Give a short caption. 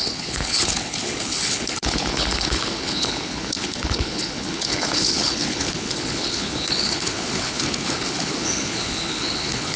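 Small knife and hands cutting and picking wild mushrooms at a tree base and in leaf litter: irregular soft clicks, snaps and rustles.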